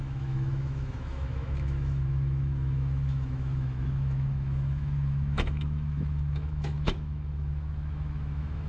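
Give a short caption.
Kubota M7-173 tractor's 6.1-litre four-cylinder diesel engine idling steadily.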